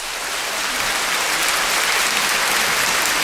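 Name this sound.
audience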